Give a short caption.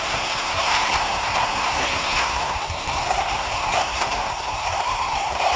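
Carrera Servo slot cars running on plastic track: the small electric motors whir and the cars rattle along the slots, with a couple of sharp clicks.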